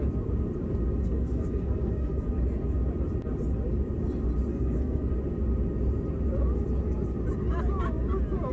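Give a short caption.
Steady, loud cabin noise of an airliner in flight, a constant deep rumble of engines and rushing air, with indistinct passenger voices in the background.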